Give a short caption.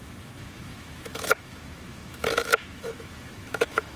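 A series of sharp knocks, each with the same ringing pitch.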